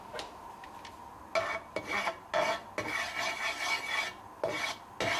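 A spatula scraping across the inside of a wok, spreading the warming oil around the pan: a run of short scraping strokes starting about a second in, one of them longer, over a second.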